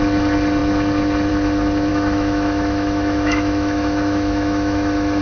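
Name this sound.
electrical hum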